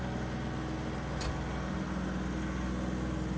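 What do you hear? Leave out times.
Compact farm tractor's engine running steadily as it carries a loaded front loader.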